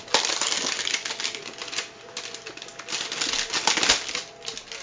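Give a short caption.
A cardboard hanger box of trading cards being opened and its plastic-wrapped card pack torn open.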